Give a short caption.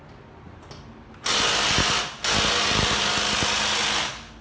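Power tool run in three sharp-edged bursts.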